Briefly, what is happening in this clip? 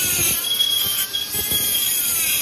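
Flex-shaft rotary tool spinning a cut-off wheel, grinding through a steel weld: a high whine over a grinding hiss, the pitch sagging each time the wheel bites into the metal and climbing back as it eases off.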